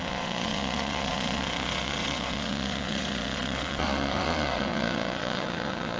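Small two-stroke grass-cutter (brush-cutter) engine mounted on a foam model plane, running steadily with the plane standing on the ground; its note changes about three and a half seconds in.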